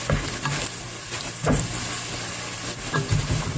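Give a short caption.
Diced onions sizzling in butter in a metal stockpot as a plastic slotted spoon stirs them, with scattered knocks and scrapes of the spoon against the pot.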